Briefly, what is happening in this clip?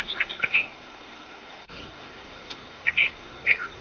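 Small birds chirping.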